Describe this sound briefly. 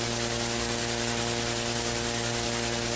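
Steady electrical mains hum and buzz over a constant hiss, with no other sound.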